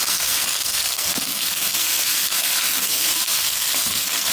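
Cut long beans sizzling steadily in hot oil in a wok with scrambled egg, with a few short knocks of the spatula stirring them.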